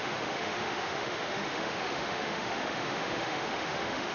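Steady, even hiss of background room noise, with no speech.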